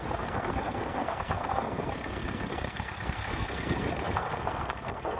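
Farm tractor's diesel engine running hard under load, stuck in a flooded rice paddy, with its steel cage wheels churning through mud and water.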